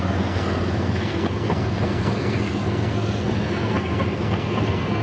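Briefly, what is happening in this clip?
Freight train passing: a group of Union Pacific diesel locomotives placed mid-train runs by with a steady engine drone.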